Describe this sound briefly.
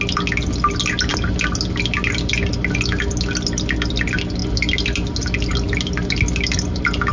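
Water trickling and dripping steadily in many small droplets, over a faint low steady hum.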